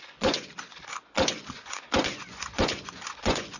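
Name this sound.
lever-action rifle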